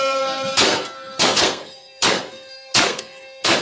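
Handgun fired six times into the air: sharp cracks at uneven intervals, two of them in quick succession about one and a half seconds in.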